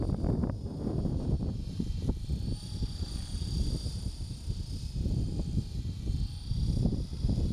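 Align T-Rex 450 XL electric RC helicopter hovering, its motor and rotor whine rising a little in pitch midway and wavering. Heavy wind rumbles on the microphone and is louder than the whine.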